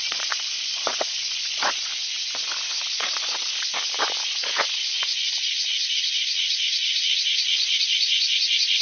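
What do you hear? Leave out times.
A steady, shrill chorus of cicadas buzzing.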